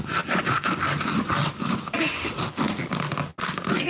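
Knife sawing and tearing through a soccer ball's cover: an irregular run of rough scraping and crunching strokes as the blade works through the outer layer into the foam beneath.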